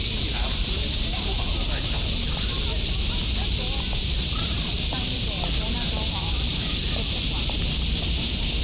Zhoushan Rd., Da’an Dist., Taipei City - Walking in the university
Walking in the university, Visitor, Cicadas cry
Taipei City, Taiwan, 25 July 2015, 18:49